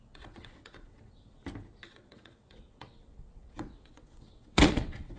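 Light plastic clicking and tapping as a flat-blade screwdriver pries apart the plastic clips that hold an air vent in a car's radio bezel, with two louder plastic clacks less than a second apart near the end as the vent comes free.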